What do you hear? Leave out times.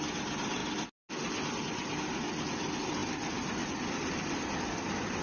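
Combine harvester running close by at work: a loud, steady din of engine and threshing machinery.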